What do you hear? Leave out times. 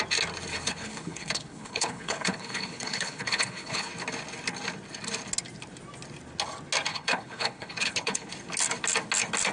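Hand ratchet wrench clicking in quick runs as a fastener is turned, with short pauses between strokes.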